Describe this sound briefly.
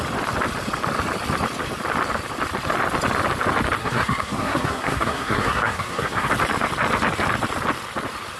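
A vehicle running during a ride, with wind buffeting the microphone.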